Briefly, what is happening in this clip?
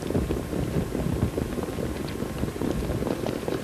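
Harness racing track sound as the pacers come up behind the mobile starting gate: a steady, low rumble of hoofbeats, sulky wheels and the gate car's engine, with wind on the microphone.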